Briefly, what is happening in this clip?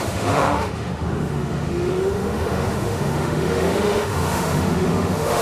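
Several stock car engines racing around an oval, their pitch rising and falling over and over as the cars rev through the turns and pass by, with some tire noise.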